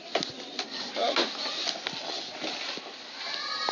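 Handling noise from the recording camera being moved and set back in place: a few light, separate knocks and taps, with faint voices in the background.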